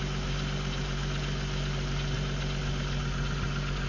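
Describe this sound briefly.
2000 VW Eurovan's VR6 engine starting.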